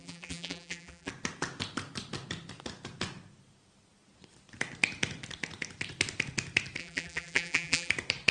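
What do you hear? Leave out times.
A masseur's hands tapping and slapping quickly on oiled skin, a dense run of crisp clicks.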